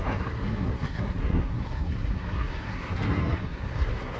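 Wind buffeting a chest-mounted action camera's microphone as an electric mountain bike rides a dirt trail: a heavy, uneven low rumble over the bike's trail noise, with a faint steady whine underneath.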